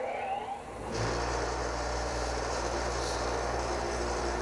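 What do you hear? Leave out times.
Bench grinder with a wire wheel.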